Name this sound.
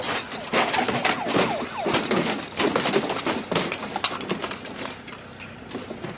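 siren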